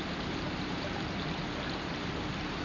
Heinerscheid, Luxemburg - Kalborn, Kalborn Mill, laboratory
An der historischen Kalborner Mühle, heute Forschungs- und Zuchtstation für Flussperlmuscheln, im Wasserbeckenlabor. Das Geräusch des Our Wassers in verschiedenen Wasserbecken, sowie Pumpen und Generatoren in einem Kellerlabor, das hier zur Aufzucht und Untersuchung der Muscheln installiert wurde.
At the historical mill of Kalborn that is nowadays a research and breeding station for fresh water pearl mussels. The sound of the Our water in different water basins and water pumps in a cellar laboratory that has been setup here to breed and research the mussels.
Luxembourg, 6 August 2012